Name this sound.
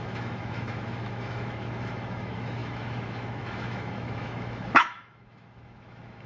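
dog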